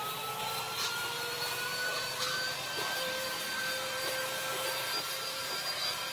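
Small cordless handheld vacuum cleaner running, its motor whine rising slightly in pitch over the first few seconds and then holding steady, with a few light taps of the nozzle on the floor.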